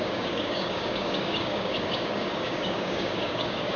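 Chicks peeping faintly: many short, high peeps, a few a second, over a steady background hiss.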